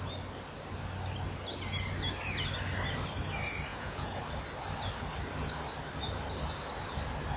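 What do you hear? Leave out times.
Bird sounds.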